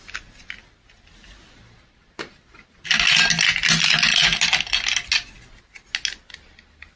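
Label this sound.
clicking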